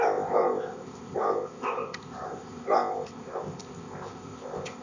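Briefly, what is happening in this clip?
Dogs barking in the kennels of an animal shelter.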